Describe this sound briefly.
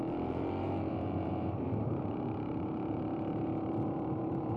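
Motorcycle engines running together.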